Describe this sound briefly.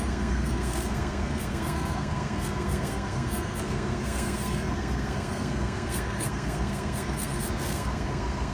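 Pencil strokes scratching on paper as a sketch is drawn, faint against a steady low hum and a thin steady high tone.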